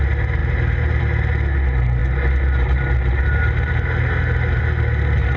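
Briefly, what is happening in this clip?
CF Moto ZFORCE 800EX side-by-side's V-twin engine running steadily while driving, with a heavy low rumble and a thin whine that wavers in pitch.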